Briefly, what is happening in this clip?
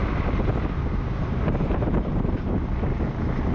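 Wind buffeting the microphone from a moving tuk-tuk (auto-rickshaw), with the small engine running steadily underneath.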